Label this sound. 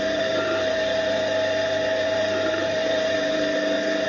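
vacuum pump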